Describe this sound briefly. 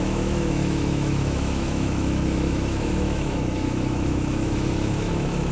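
Motorcycle engine running steadily at low road speed, heard from the rider's seat on board the bike, with a constant rush of wind and road noise over it.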